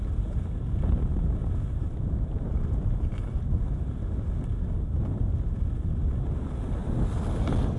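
Wind buffeting a ski camera's microphone at speed down a groomed run, a steady low rumble, with skis hissing on the snow; the hiss brightens near the end as the skier carves a turn.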